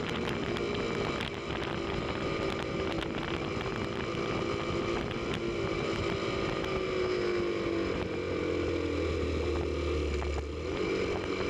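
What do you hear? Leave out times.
Motorcycle engine running at road speed with wind rush on the microphone.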